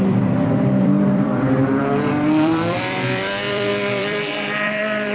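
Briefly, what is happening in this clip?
Race car engines running hard on an ice track, more than one at once.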